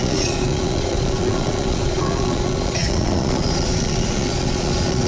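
Catalytic converter shell production machine running with a steady hum and a steady tone, with one short sharp click and hiss about three seconds in.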